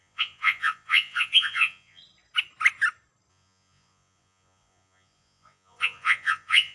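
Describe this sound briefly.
Bulbul singing: two bursts of quick, bubbling whistled notes.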